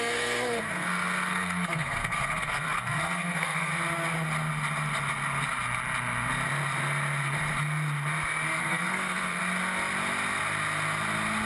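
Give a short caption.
Single-seater racing car's engine running hard at racing speed, heard from on board. The revs climb and fall with gear changes.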